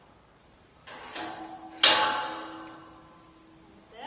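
A steel pipe gate clangs once about two seconds in and rings on with a slowly fading metallic tone, after a short rattle and click of metal about a second in.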